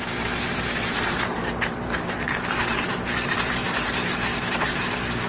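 Sandpaper rubbed by hand against the edge of a clear round tank piece in rapid back-and-forth strokes, roughing up the edge so silicone will adhere.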